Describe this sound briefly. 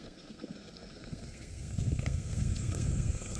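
Giant Anthem mountain bike ridden along a rough trail: tyres rolling over the ground, with scattered knocks and rattles from the bike.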